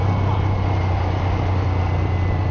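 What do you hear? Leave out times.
ATV engine running steadily under way.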